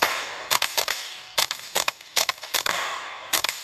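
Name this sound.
gunshot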